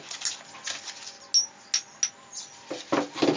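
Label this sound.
metal file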